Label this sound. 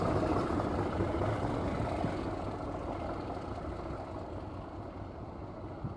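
diesel locomotive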